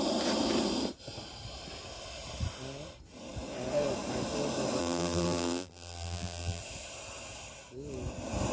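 A cobra hissing, a breathy noisy sound in stretches of a second or two, broken off abruptly several times.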